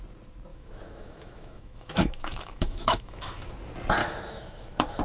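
A metal pick scraping and tapping against the solder side of a Commodore 64 motherboard, with the board being handled: a string of short scrapes and clicks starting about two seconds in and recurring near the end.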